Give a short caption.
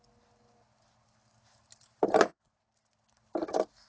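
Small screws and the steel electrical box cover and plastic thermostat mounting parts being handled by hand on a workbench.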